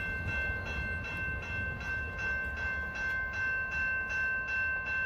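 Railroad grade-crossing warning bell ringing in an even rhythm, about two to three strikes a second, over the low rumble of a freight train rolling away.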